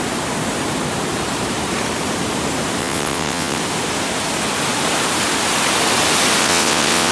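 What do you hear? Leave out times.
Ocean surf.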